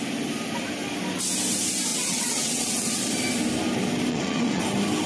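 Electric multiple-unit local train standing with a steady low hum. About one and a half seconds in, a sudden loud hiss of released compressed air sets in, lasts about two seconds, then eases but keeps on faintly.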